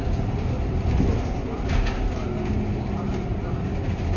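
Cabin ride noise inside a BYD/ADL Enviro400 City battery-electric double-decker bus on the move: a steady road and tyre rumble with body and fitting rattles, including a sharp knock about two seconds in. There is no engine note, only a brief low hum around the middle.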